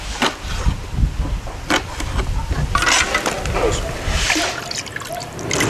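Scattered knocks and clatter of kitchen handling, then liquid poured from a metal scoop into an aluminium pot, a steady rush beginning near the end.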